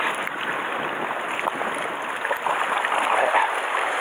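Seawater washing and sloshing around shore rocks, a steady rushing wash, with one sharp click about one and a half seconds in.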